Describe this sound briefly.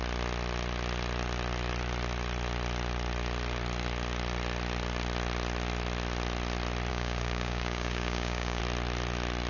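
Steady low electrical hum with a stack of buzzing overtones over a constant hiss: mains hum and tape hiss on the soundtrack of an old analog video recording, unchanging throughout.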